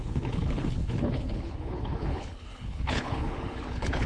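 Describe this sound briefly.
Mountain bike descending a dirt trail, heard from the rider's action camera.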